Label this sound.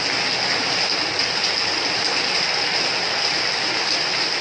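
rain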